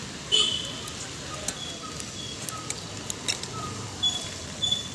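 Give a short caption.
Street ambience on a rain-wet road.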